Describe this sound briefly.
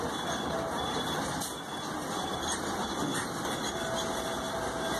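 Ride noise aboard an open-sided tourist road train on the move: the engine running steadily under the road noise of the rolling wheels.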